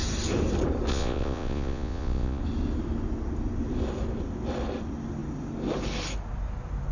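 Hose-end foam gun spraying car shampoo into a bucket: a hiss of spray at the start, then several short hissing bursts, over a steady low rumble.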